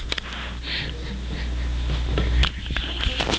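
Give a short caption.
Handling noise from a camera microphone being rubbed, bumped and covered: scattered clicks and knocks over a steady low hum.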